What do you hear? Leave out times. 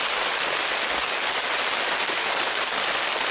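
Heavy rain falling on rainforest foliage: a steady, even patter of drops hitting leaves close by, with more rain on the canopy behind.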